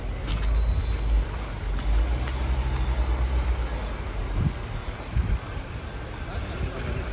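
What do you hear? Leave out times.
Snowy city street ambience: traffic noise and low wind buffeting on the microphone.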